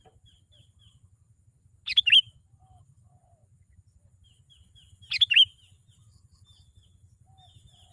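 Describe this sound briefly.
Sooty-headed bulbul (kutilang) calling loudly.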